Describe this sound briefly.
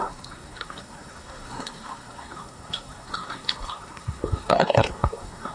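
Water splashing and sloshing close by as someone in the water scrubs algae off a boat's hull.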